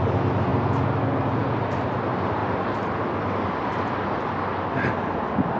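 Footsteps on a dry dirt trail, a faint crunch about once a second, under a loud steady rushing noise; a low hum in the noise fades out about a second in.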